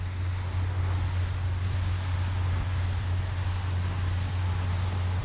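Outboard motor on a rigid inflatable boat running steadily at speed, a constant low drone under the rush of water along the hull and wind on the microphone.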